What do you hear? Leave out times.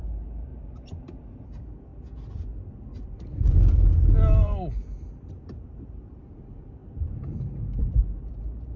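Chrysler car's engine rumbling under load as it tries to climb a snow-covered driveway.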